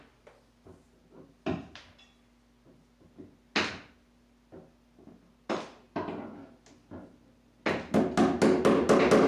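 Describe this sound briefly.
Hammer striking into wooden ceiling joists while fastening electrical cable. Scattered single taps.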